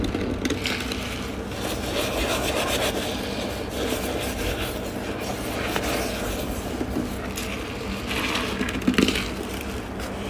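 A gloved hand scrubbing a toilet bowl: fairly quiet, irregular rubbing and scraping strokes against the porcelain and the wet foam.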